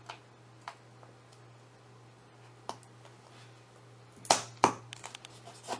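Small clicks and taps of a PLCC floating point unit chip being handled and pressed into its surface-mount PLCC socket on an Amiga 1200 motherboard. Two sharper clicks come about four and a half seconds in, followed by a run of lighter clicks.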